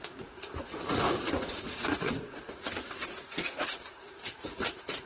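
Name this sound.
wood fire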